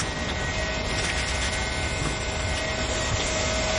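Handheld hot-air heat gun running steadily, a fan-motor hum and hiss with a faint steady whine, with a few light taps mixed in.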